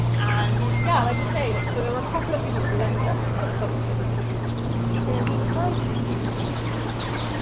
Grantchester Meadows, Cambridge, UK - Grantchester Meadows Late June Evening
Grantchester Meadows on a June evening. Zoom F1 and Zoom XYH-6 Stereo capsule attached to a tree in the meadows along the river footpath. Light wind gently rustling the leaves of the trees, birdsong and passers-by. Quieter than usual (even with the lockdown) given a colder turn in the weather.